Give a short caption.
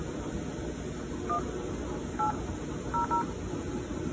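iPhone keypad touch tones as a phone number is dialed: seven short, faint two-tone beeps at uneven intervals, one for each digit pressed.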